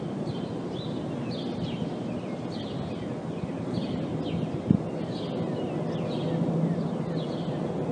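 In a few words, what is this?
refrigeration unit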